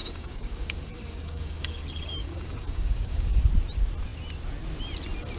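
Outdoor birds chirping: several short rising whistled calls and a brief trill, over a low rumble that swells about three and a half seconds in. A few faint clicks come through as well.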